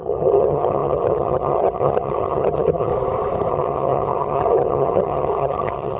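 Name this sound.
water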